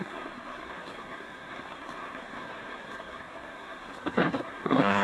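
Portable FM radio used as a ghost box, sweeping through the band and giving a steady static hiss. A brief blip comes about four seconds in, and near the end a loud, steady buzzing hum takes over.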